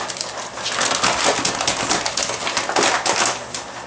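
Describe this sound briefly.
A spoon stirring frozen berries in a stainless steel pot, scraping the bottom and knocking against the sides.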